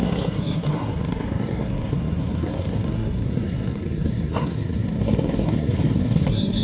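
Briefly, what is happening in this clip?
Go-kart engines passing close by, their pitch rising on the approach and dropping away after each pass.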